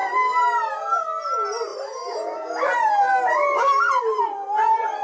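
A group of sled dogs howling together in their kennel pens, many overlapping, wavering howls sliding up and down in pitch without a break.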